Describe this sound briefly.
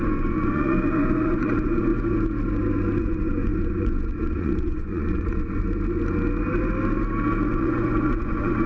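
Motorcycle engine running while riding along a winding road, its pitch rising and falling smoothly several times as the rider opens and closes the throttle, over a steady low rumble.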